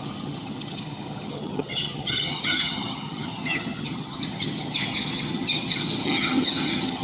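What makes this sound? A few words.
outdoor ambience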